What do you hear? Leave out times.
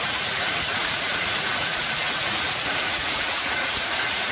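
Many power looms running together in a weaving shed.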